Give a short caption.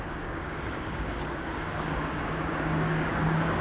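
Street traffic noise from passing cars.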